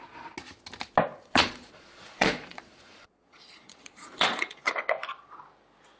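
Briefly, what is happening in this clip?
Knocks and clicks of plastic milk jugs being handled.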